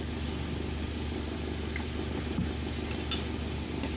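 Steady low background hum with a few light clicks and taps of small metal motor parts being handled, the sharpest a little past halfway.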